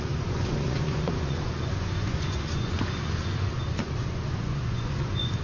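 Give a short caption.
Street traffic: motor vehicles running past in a steady low rumble.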